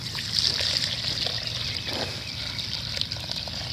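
Dark fermented liquid fertilizer poured from a bucket onto dry homemade biochar in a second bucket: a steady trickling pour.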